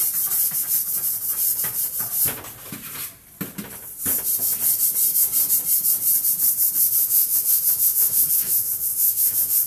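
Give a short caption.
Fast back-and-forth scrubbing on the outside of a blackened metal cooking pot, worked by hand with a paste of vinegar, toothpaste, flour and baking soda to scour off the burnt-on black.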